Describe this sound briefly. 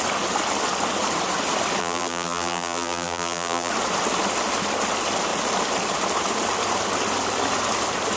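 Water from a lake's outlet pipe pouring and splashing down over rock: a steady, unbroken rush of falling water.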